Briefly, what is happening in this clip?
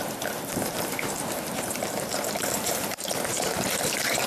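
Water being poured in a stream from a glass measuring jug into a glass bowl of liquid laundry-detergent mix while it is stirred with a silicone spatula.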